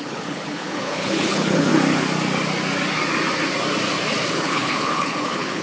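Engine noise of a passing motor vehicle, swelling about one and a half seconds in and then slowly fading.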